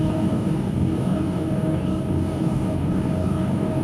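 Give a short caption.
Steady drone of a high-reach demolition excavator's diesel engine and hydraulics working the tower, a low rumble with a constant hum.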